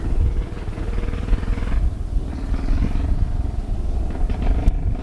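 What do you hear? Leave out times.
Engine of a 1927 Sunbeam race motorcycle running in the distance, its note rising and falling, under a heavy rumble of wind buffeting the microphone.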